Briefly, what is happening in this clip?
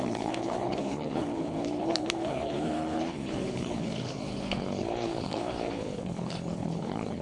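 YCF SP3 pit bike's single-cylinder four-stroke engine racing at close range, its pitch climbing and dropping again and again as the throttle is opened and closed and the gears change.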